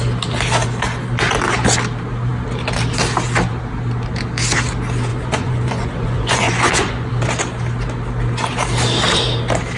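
Stiff cardstock map pages of a leather-bound Bible being turned by hand: scattered soft rustles and page flicks, with one louder page snap about six and a half seconds in.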